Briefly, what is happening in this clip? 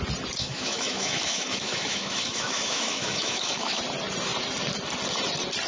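Puppies suckling at a standing mother dog's teats: an irregular patter of soft smacking clicks from their mouths.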